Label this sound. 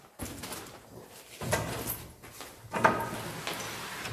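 metal rack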